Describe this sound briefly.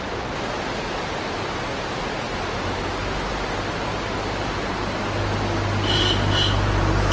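Steady rush of a fast mountain river over boulders.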